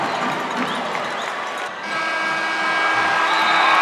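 Indistinct crowd noise in a basketball arena. It breaks off abruptly about halfway through, and a similar crowd haze returns with a faint steady hum of several tones.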